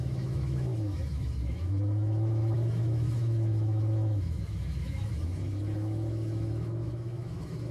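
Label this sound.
truck engine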